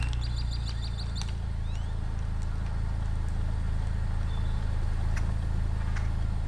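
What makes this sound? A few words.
car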